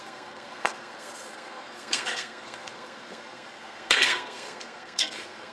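Metal pieces clinking and knocking as a bent metal rod is handled and set down on a steel saw blade: four separate knocks, the loudest about four seconds in with a brief ring after it.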